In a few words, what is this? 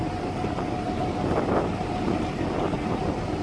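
electric locomotive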